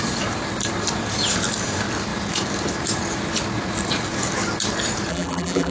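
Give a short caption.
Eating sounds of people eating rice and chicken curry with their hands: scattered wet mouth smacks and chewing clicks, with soft taps of fingers and food on the plates, over a faint steady background hum.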